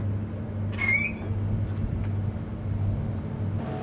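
Steady low machinery hum, with a short high squeaky chirp about a second in. Near the end the hum gives way to a different steady room hum.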